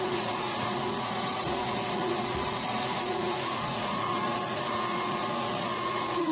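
Small drum-style vacuum cleaner running steadily with a high motor whine as its hose nozzle works over fabric sofa cushions. About six seconds in it is switched off and the whine drops in pitch as the motor spins down.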